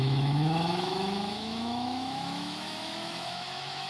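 Volkswagen Passat B5 W8 engine accelerating away, its note rising steadily in pitch and fading as the car pulls away.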